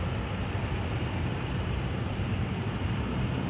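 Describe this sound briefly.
Steady distant rumble of a departing Boeing 737-300 airliner's jet engines on climb-out, a few kilometres away.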